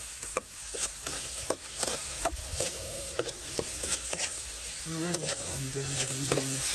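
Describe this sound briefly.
Food frying and sizzling in a hot pan while it is stirred, with frequent sharp clicks and scrapes of a utensil against the pan.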